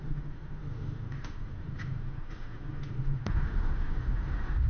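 Steady low rumble of road traffic, with footsteps on pavement about twice a second. The rumble grows louder about three and a half seconds in.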